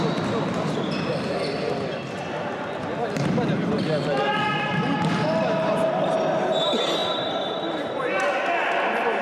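Futsal match in a sports hall: players shouting and calling to each other, with the ball thudding on the floor, all echoing in the large hall.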